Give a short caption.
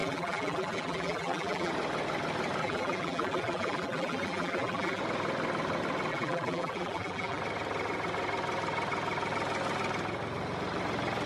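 Tractor engine running steadily at an even speed with a rapid knocking beat, cutting in and out abruptly.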